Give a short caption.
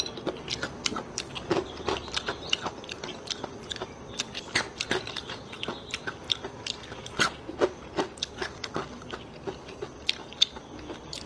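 Close-miked crunching and chewing of a crispy fried chili snack, dried chilies coated in starch and flour with sesame and deep-fried.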